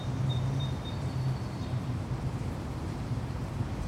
Seminary Av:Laird Av, Oakland, CA, USA - A forest on a highway
I used an H4N Pro Zoom Recorder for this field recording. I placed the recorder on a tripod nearby a creek surrounded by trees and wildlife. This location also happened to be close to a highway.